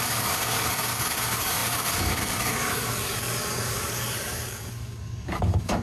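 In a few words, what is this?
torch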